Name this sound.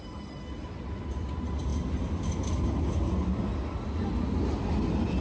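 tram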